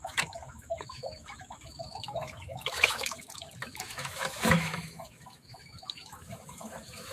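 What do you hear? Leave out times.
Pond water splashing and dripping as a bucket of koi fry is tipped and lifted out of the pond.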